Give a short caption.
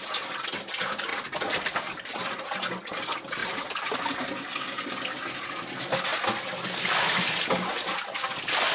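Water running steadily from a pipe into a pot, with splashing and sloshing as fish are handled in a wicker basket and water is poured into a plastic basin. Louder surges of splashing come and go several times.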